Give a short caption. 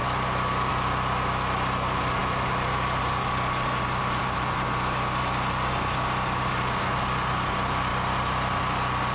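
Harbor Freight Predator 9000 generator's gasoline engine running steadily at constant speed, with a faint steady whine above the engine note.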